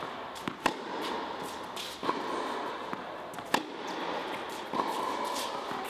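Tennis balls struck by rackets in a groundstroke rally: four sharp pops about a second and a half apart. Some are led by a softer click of the ball bouncing just before the hit. Steady background noise of the indoor hall runs underneath.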